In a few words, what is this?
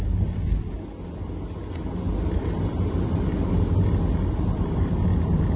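car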